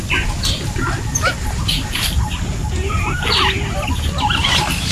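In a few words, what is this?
animal calls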